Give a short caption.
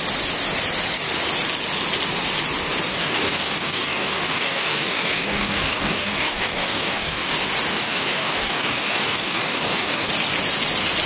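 Heavy rain pouring steadily onto a wet paved street: a dense, even hiss of drops splashing on the surface.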